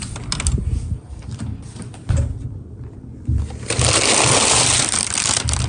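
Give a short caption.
A door handle clicking as a door is opened.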